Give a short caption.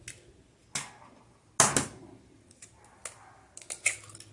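Raw eggs being cracked against the edge of a glass bowl and broken open, three in turn: a series of sharp cracks and taps with short quiet gaps between them.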